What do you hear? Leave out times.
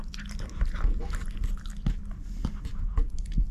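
A chihuahua chewing and crunching on a piece of cooked chicken held out by hand.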